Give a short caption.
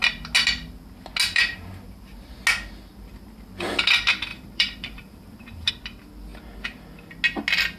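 Steel bolts clinking against a steel box-section rail bracket as they are slid into its holes and the part is handled: irregular sharp metallic clinks with short rings, some louder knocks among them.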